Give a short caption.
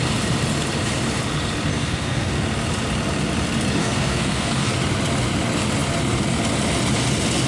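Compact tractor running steadily while towing a REISER leaf collector working the fallen leaves: a continuous engine drone under an even hiss.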